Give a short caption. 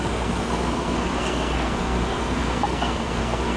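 Bobcat skid steer's diesel engine running steadily at idle with the boom raised.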